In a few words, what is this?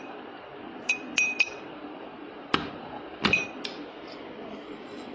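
glass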